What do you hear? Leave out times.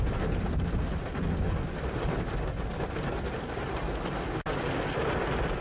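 Thunder heard from inside a car.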